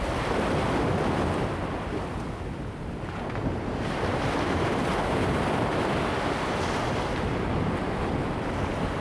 車城鄉福安路, Checheng Township - Close to the wave
Sound of the waves, Close to the wave
Zoom H2n MS+XY